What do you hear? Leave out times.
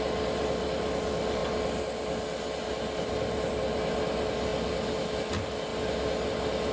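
Steady hiss of steam escaping from the standing Peppercorn A1 Pacific 'Tornado', with a steady hum under it.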